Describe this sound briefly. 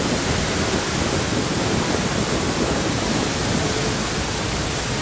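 Surging muddy floodwater rushing and churning in a continuous dense wash of noise, heaviest in the deep end, with wind buffeting the microphone.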